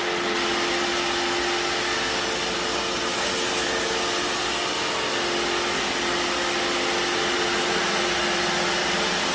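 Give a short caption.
iRobot Roomba e5 robot vacuum running across a wooden floor: the steady hum and hiss of its motors.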